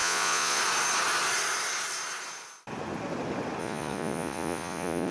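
ATR 72 turboprop engines running, with a steady high whine over the propeller noise, fading out just before halfway. Then a sudden cut to outdoor wind noise with the faint murmur of people.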